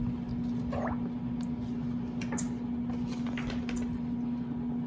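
Light splashing and dripping of water as a small plastic toy watering can is dipped and swished in a plastic bowl of water to fill it, with a few soft clicks. A steady low hum runs underneath.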